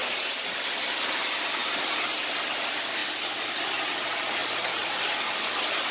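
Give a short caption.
Carpet-cleaning extractor's vacuum running, a steady high hiss of air and water being pulled through a water claw and its long hose. Two short knocks sound in the latter part.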